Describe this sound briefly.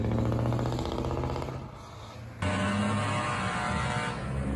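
Heavy trucks driving past with their diesel engines running and air horns sounding, with voices of onlookers mixed in. Later, a short tune of stepped pitched notes is heard.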